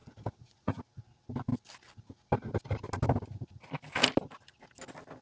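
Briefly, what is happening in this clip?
Metal washers and wing nuts clinking and scraping as they are handled and threaded onto the bolts of a wooden clamping board, with irregular knocks and taps of wood on the workbench.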